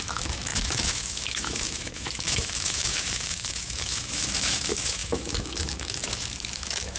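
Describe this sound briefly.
Close-miked ASMR eating sounds: chewing and crinkling strips of clear edible tape, a starch (oblate) film, with dense wet crackles and mouth clicks.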